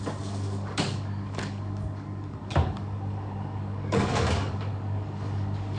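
Electric oven's drop-down door being opened and a metal tray put back onto the oven shelf: a few separate sharp clanks and knocks, with a longer scrape about four seconds in, over a steady low hum.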